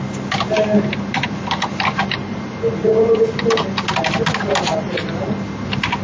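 Typing on a computer keyboard: faint, irregular key clicks, with a quick run of keystrokes about two-thirds of the way through as a formula is keyed in.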